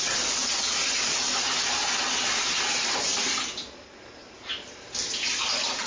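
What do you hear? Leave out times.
Tap water running into a sink as clothes are rinsed by hand.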